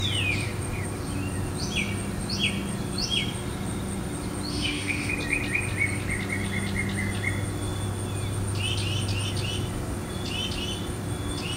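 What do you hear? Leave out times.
Birds chirping and singing in quick, varied calls and trills, over a steady low hum and a constant thin high-pitched whine.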